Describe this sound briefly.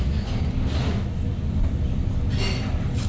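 Kitchen knife chopping cabbage on a cutting board.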